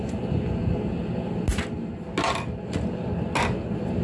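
Scissors cutting through flexible magnetic strip with one sharp snap, followed by two softer clicks about a second apart.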